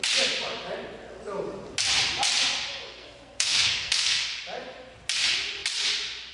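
Bamboo shinai striking kendo armour: sharp cracks, mostly in pairs about half a second apart, every second or two, each ringing on in the gymnasium's echo.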